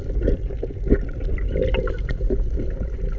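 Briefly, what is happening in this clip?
Underwater sound picked up through a diver's camera housing: a constant low rumble of moving water with a steady hum and many scattered sharp clicks and knocks.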